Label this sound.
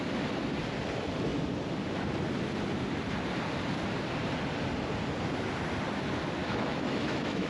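ocean waves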